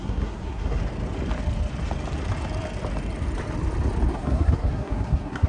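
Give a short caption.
A motor vehicle's engine running with a low, steady rumble.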